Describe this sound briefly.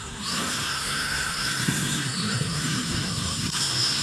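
Small electric motors and propellers of a toy quadcopter drone whining while it flies low and hovers.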